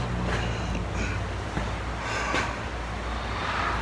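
A low, steady machine hum with a few faint small ticks and knocks.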